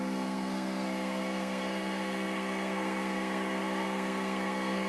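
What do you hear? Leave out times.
Battery-powered knapsack sprayer's electric pump running with a steady hum, pushing fungicide into a drip irrigation line.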